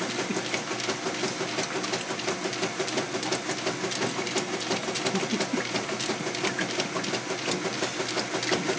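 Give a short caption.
Top-loading washing machine agitating in its wash cycle: a steady motor hum under rhythmic churning and sloshing of water and clothes.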